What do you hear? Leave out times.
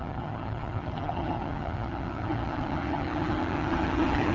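Road traffic noise: a car approaches along the road.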